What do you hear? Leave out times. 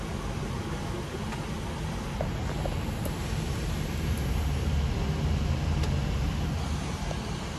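Steady cockpit noise of an Airbus A320 taxiing.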